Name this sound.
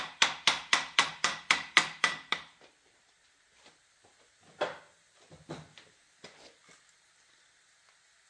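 hammer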